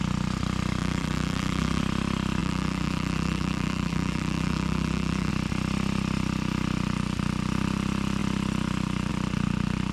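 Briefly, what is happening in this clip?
An engine running steadily at an even speed.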